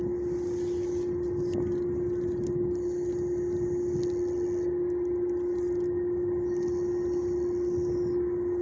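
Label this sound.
machine hum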